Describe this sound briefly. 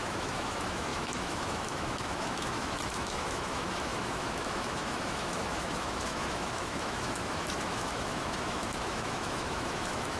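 Steady rain, with scattered sharp ticks of single drops.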